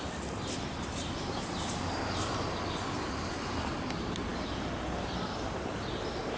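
Outdoor ambience: a steady low background rumble, with small birds chirping now and then.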